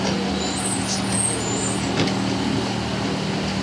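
Steady background hum in a room, a constant low tone over even noise, with a faint high whistle about a second in.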